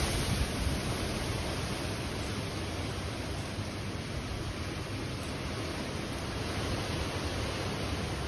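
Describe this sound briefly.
Hurricane wind and rain, a steady rushing noise with wind buffeting the microphone.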